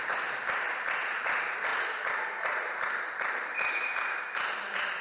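Rhythmic clapping, about three claps a second, over a steady wash of crowd noise, echoing in a large sports hall. A short high whistle sounds about four seconds in.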